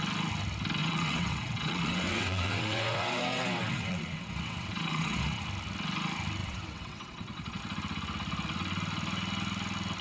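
Hero Splendor's 100 cc single-cylinder four-stroke engine blipped with the throttle several times, its pitch rising and falling, with a thick, heavy knock under throttle. The mechanic takes the knock for piston slap: a loose piston in a freshly fitted cylinder kit.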